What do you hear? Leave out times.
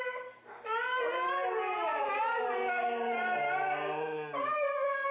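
Two Siberian huskies howling together in long, wavering, overlapping howls.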